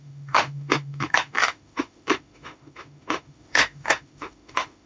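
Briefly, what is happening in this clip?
Biting and chewing of a lump of white chalky clay.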